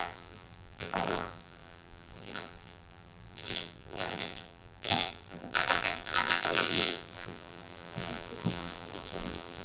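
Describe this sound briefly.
Scattered clinks, knocks and clatter of hard objects being handled, like tools being picked up and set down, with quiet gaps between them.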